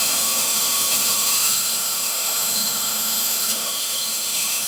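Stationary bandsaw running, a steady hum with hiss, as a wooden board is fed to the blade. The hum steps up slightly in pitch near the end.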